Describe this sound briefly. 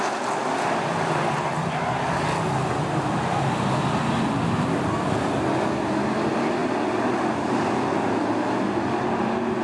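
A pack of BriSCA F1 stock cars racing, their V8 engines running hard and revving up and down as they pass.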